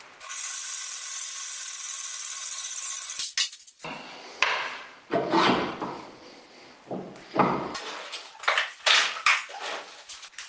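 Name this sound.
power tools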